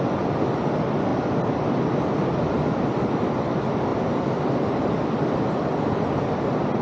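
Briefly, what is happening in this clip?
Fast-flowing river rushing over rapids: a steady, even wash of water noise.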